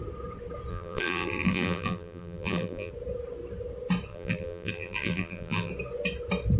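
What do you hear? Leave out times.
Lid of a Futura hard-anodised aluminium handi being fitted onto the pot and handled.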